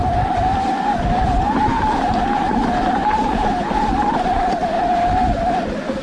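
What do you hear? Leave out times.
Electric mountain bike's motor whining under load on a steep climb.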